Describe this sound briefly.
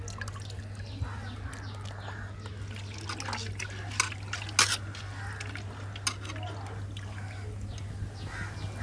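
Fish curry boiling in a clay pot, bubbling with irregular pops and small clicks, while pieces of ribbon fish are slid into it by hand with wet plops.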